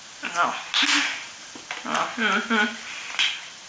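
A woman's short wordless vocal sounds, hums and murmurs, with sharp clicks about a second in and again near the end as she handles plastic lotion bottles.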